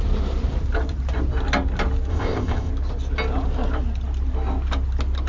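Sail cloth shifting and a ship's rigging clicking and rattling irregularly, over a steady low rumble.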